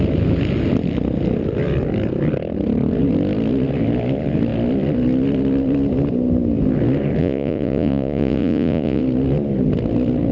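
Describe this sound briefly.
Motocross bike engine under race load, revving up and falling back over and over as it accelerates along the dirt track.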